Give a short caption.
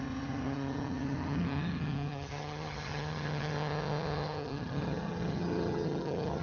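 Firesport pump's engine revving.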